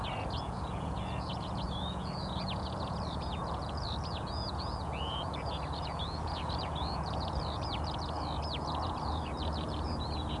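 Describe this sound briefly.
A dense chorus of many small birds chirping without pause, over a low steady hum.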